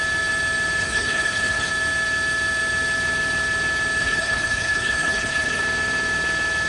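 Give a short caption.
A steady whine of several constant high tones over an even hiss, unchanging in pitch and level.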